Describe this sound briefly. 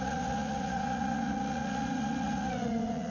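FPV quadcopter's electric motors and propellers giving a loud, steady whine over a rumble of wind.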